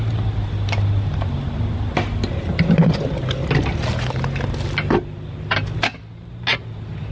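Two-handled clamshell post hole digger jabbing into hard, compacted soil: a run of irregular sharp knocks and scrapes, a few much louder than the rest. A steady low hum lies underneath.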